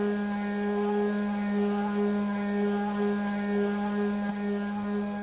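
Router table running with a 3/4-inch radius bit cutting a flared profile on the edge of a wood blank: a loud, steady motor hum with a noisy edge, fading near the end.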